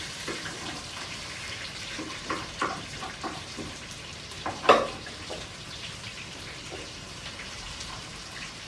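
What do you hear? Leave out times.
Meatballs frying in shallow oil in a pan.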